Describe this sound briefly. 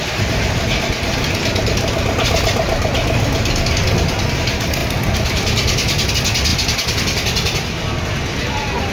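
Spinning fairground ride in motion: a loud, steady rumble with stretches of fast rattling, over the voices of people around.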